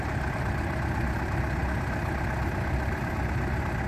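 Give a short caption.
Vintage tractor engine running steadily at low revs with a deep, even note while the tractor pulls a mounted two-furrow plough.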